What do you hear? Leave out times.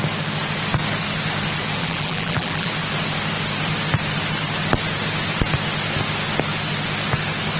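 Steady hiss of static with a low hum underneath and scattered faint clicks, on the light aircraft's radio and intercom audio feed.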